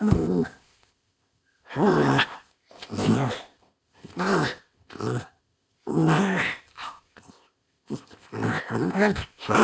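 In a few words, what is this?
dog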